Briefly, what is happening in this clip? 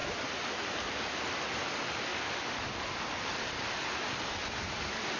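Steady rush of a mountain creek and waterfall cascading over rocks, with shallow water running close to the microphone.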